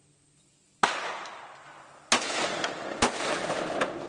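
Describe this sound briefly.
A duck call blown in a quick run of four or five quacking notes.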